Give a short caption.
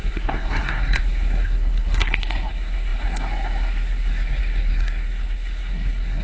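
Water heard from beneath the surface: bubbles gurgling and crackling over a steady low rumble.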